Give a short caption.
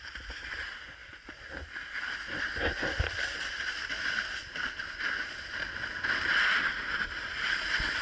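Snowboard sliding down a groomed snow run.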